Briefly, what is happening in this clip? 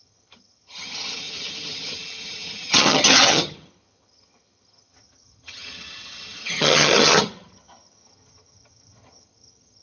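Cordless drill driving screws into corrugated sheet-metal panels.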